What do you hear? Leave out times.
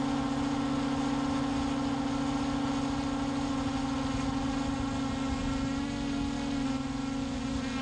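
Hubsan H501S quadcopter's brushless motors and propellers humming steadily at one pitch, heard loud and close from on board the drone.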